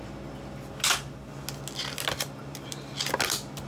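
Tarot cards being drawn and laid down on a glass tabletop: a few light slaps and clicks, one about a second in, a couple near the middle and a quick cluster near the end, over a low steady hum.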